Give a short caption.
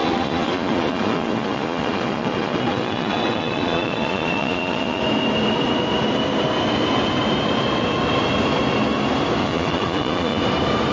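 CRH380A high-speed electric train pulling away from a platform.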